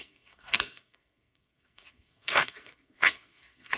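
A series of about five sharp knocks or clinks at uneven intervals, with a short quiet pause after the first two.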